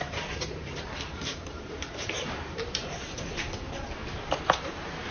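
Close-up eating sounds of a person eating meat with her fingers: wet chewing, lip smacking and sharp little clicks, scattered and irregular, with two louder smacks a little past halfway.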